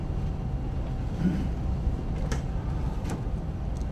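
Steady low rumble of room noise, with a few faint clicks and light knocks in the second half.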